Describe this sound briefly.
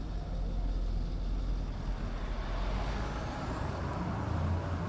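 Scania R 730 V8 truck driving past.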